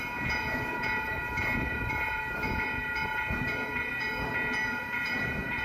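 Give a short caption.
Ex-C&O 2-6-6-2 articulated steam locomotive 1309 moving slowly with its train: a steady low rumble and hissing steam.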